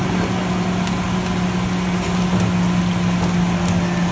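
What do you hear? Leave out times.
Steady motor hum over a faint hiss.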